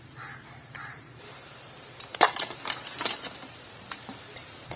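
A few sharp metallic clinks and clatters about two and a half to three and a half seconds in, from a metal plate lid being lifted off an aluminium cooking pot, followed by a few lighter ticks. A crow caws once at the very start.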